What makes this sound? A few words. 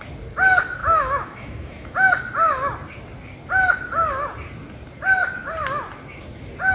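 bird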